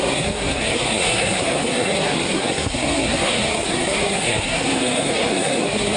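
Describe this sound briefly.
Steady rush of wind over the onboard camera microphone of a radio-controlled FPV plane in flight.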